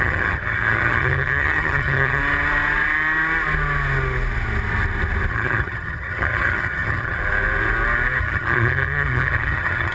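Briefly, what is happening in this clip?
Rotax Senior Max kart's 125 cc single-cylinder two-stroke engine at racing speed, heard onboard. It revs up hard on the straights and drops off into the corners, over and over, through a lap.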